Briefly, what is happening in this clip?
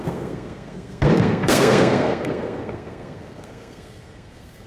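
Trueno Champion No. 3 Spanish firecrackers exploding one after another: about nine sharp, loud bangs at irregular intervals, a few close together, each trailing off in a long echo.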